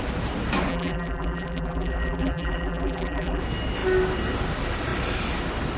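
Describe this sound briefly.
Steady rumble of a diesel tour coach creeping up a ferry's steel stern ramp onto the vehicle deck, over a constant machinery hum.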